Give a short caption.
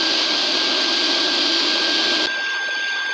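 A handheld power sander runs across the face of a hardwood end-grain cutting board.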